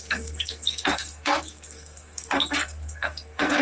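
Raisins frying in hot ghee in an aluminium pan, stirred with a metal slotted spatula: a sizzle broken by repeated short scrapes and hisses, over a steady low hum.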